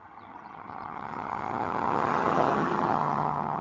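A 2007 Mercedes-Benz CL600 with a twin-turbo V12 driving past at speed, a mix of engine and tyre noise. The sound grows as the car approaches, peaks about two and a half seconds in, then fades as the car pulls away.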